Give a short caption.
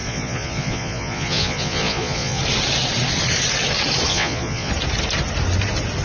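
Split bamboo strips clattering and scraping against each other and on a concrete floor as they are picked up and laid out, in irregular bursts with a few sharp knocks.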